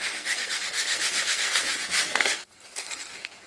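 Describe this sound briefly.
Mixed fine and coarse stone-imitation inlay granulate trickling off a folded paper chute into a crack in the wood.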